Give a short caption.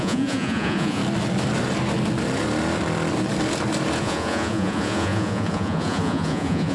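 Several demolition derby cars' V8 engines running together, revving up and down.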